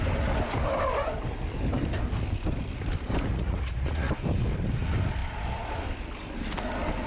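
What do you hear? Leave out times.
Mountain bike descending a dirt singletrack at speed, heard from a camera on the bike: a steady rumble of tyres on dirt and wind over the microphone, with frequent rattles and knocks from the chain and suspension over bumps.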